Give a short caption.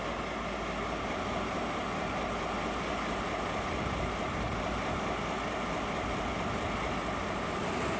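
JR DE10 diesel-hydraulic locomotive idling at a standstill, its V12 diesel engine running steadily.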